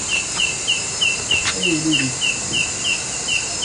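A night insect chirping steadily, about four or five short chirps a second, over a faint steady hiss. A low voice murmurs briefly near the middle.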